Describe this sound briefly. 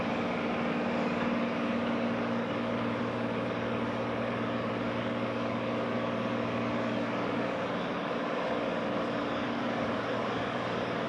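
Tractor engine running steadily at a constant speed.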